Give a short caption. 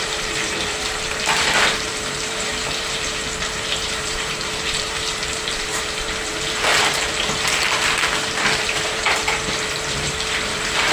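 Steady hiss of food frying in a pot on a gas stove, with occasional scrapes and taps of a stirring utensil against the pot.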